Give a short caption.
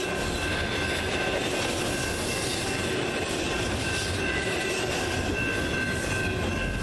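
Double-stack intermodal well cars rolling past on a curve, with a continuous rumble of wheels on rail and a steady, high-pitched wheel flange squeal.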